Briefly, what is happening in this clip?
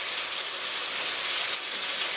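Chicken pieces frying in a thin sauce in a nonstick wok: a steady sizzle, with a few light strokes of a spatula against the pan.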